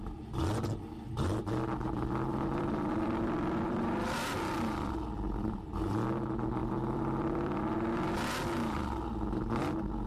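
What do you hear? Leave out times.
Pontiac Trans Am's LS1 V8 just after a cold start.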